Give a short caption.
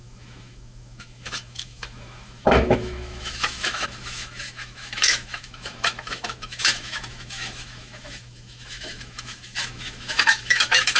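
Pressed-steel toy airplane parts being handled and worked apart by hand: light metal clinks and scrapes, with two stretches of quick rattling clicks and a couple of dull knocks.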